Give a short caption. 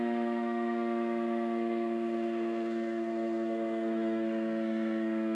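Federal Signal Thunderbeam RSH-10A rotating outdoor warning siren sounding one continuous tone whose pitch slowly sinks, its loudness swelling slightly as the reflector turns.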